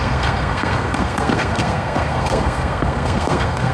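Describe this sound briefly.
Tennis rally: sharp pops of the ball off racquet strings and its bounces on the court, with the players' quick footsteps in between.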